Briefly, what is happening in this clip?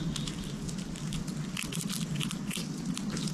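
Red squirrel cracking and chewing sunflower seeds.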